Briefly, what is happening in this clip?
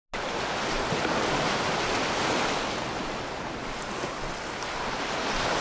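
Surf washing onto a sandy beach: a loud, even wash of noise that swells and eases.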